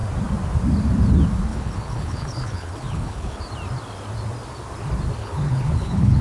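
Small birds chirping and twittering over a low, uneven rumble that eases off in the middle and swells again near the end.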